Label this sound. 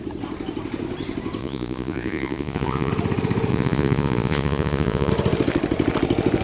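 engine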